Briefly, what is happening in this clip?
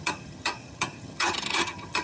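Mechanical clock-like ticking.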